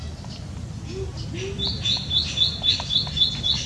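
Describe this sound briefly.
Dry leaves and twigs ticking and rustling as a baby macaque moves and grabs at a leafy shrub.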